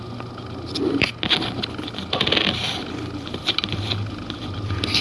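Metal coins handled on a paper sheet: a sharp click about a second in, then scraping and rustling as they are shifted over the paper, with a few lighter clicks later.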